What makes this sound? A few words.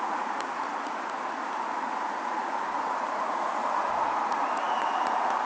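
crowd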